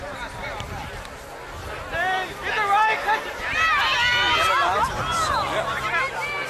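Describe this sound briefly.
Shouts and calls from rugby players and sideline spectators during play.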